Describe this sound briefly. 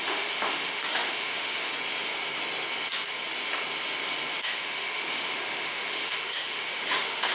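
Metal spatulas clacking and scraping on a steel cold plate while chopping and spreading ice cream mixture: irregular sharp clacks, a few at a time, over a steady background hiss.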